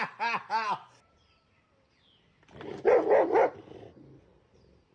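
A run of short repeated voice sounds ends about a second in. About three seconds in, a dog barks several times in quick succession.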